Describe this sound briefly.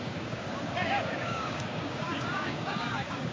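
Live football match ambience in an empty stadium.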